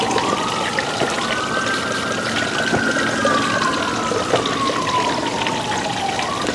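Molten aluminium being poured from a steel crucible into a hole in the soil: a faint, even hiss with scattered small ticks. A faint tone slowly rises and falls in the background.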